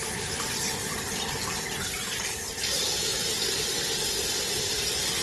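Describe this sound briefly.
Kitchen tap running into a glass bowl in a stainless steel sink as sardines are rinsed under the stream, with small splashes.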